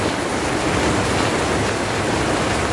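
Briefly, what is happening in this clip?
Heavy rain falling steadily on trees and ground, with a stream of runoff pouring off a roof edge close by.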